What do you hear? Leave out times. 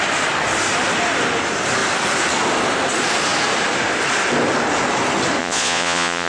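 Ice hockey game sound: indistinct voices of players and spectators shouting and talking, with skates scraping the ice and scattered knocks and thuds of pucks, sticks and bodies against the boards.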